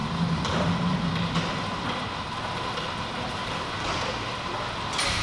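Overhead sectional garage door rolling down on its tracks with a steady running noise. It hits the floor with a bang about four and a half seconds in, and the noise dies away.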